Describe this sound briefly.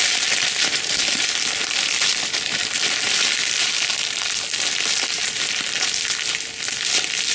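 Clear plastic bag and opened Magic booster-pack wrappers crumpled and crinkled in the hands, a continuous irregular crackle full of sharp little snaps.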